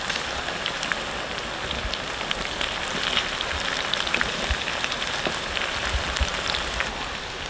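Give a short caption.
Stuffed pig intestines frying in a pan of hot oil: a steady sizzle with frequent small pops and crackles.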